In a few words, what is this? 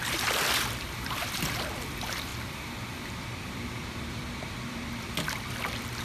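splash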